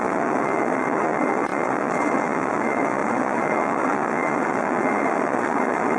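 An E2 series Shinkansen train at the platform, giving off a steady, even hum and rush with a faint high tone coming and going.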